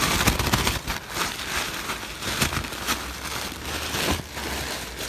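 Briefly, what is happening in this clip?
Tissue paper crinkling and rustling steadily as a hand digs through it and pulls it apart, with several sharper, louder crinkles along the way.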